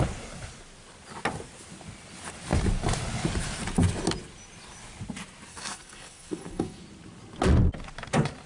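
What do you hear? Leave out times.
Scattered knocks and rustling at a car's open door as a person leans in and moves away.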